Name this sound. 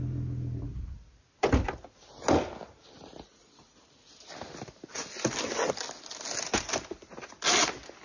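rustling gear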